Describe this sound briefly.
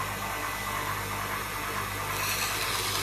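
Wet-stone bench grinder with a reduction gearbox.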